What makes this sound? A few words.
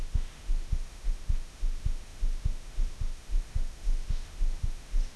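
thumps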